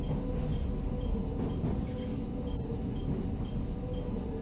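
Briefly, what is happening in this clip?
Inside the cabin of a JR Hokkaido H100 "DECMO" diesel-electric railcar under way: the steady rumble of the running gear and wheels on the track, with a faint steady hum.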